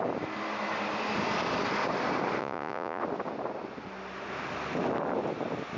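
Wind buffeting the microphone: a loud rushing noise that swells and dies back in gusts, with a faint low hum underneath.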